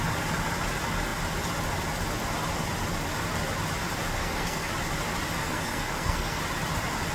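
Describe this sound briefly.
Steady rain falling on the yellow autumn leaves of a Chinese fringe tree, an even hiss.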